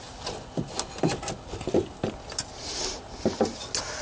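Plastic coolant overflow reservoir knocking and clicking as it is worked off its mounting clip and lifted out: a scattering of short knocks and clicks, spread through the whole stretch.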